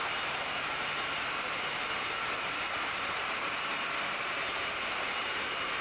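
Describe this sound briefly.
Steady machinery noise of batch tyre pyrolysis reactors at work: an even rush with faint steady hums in it.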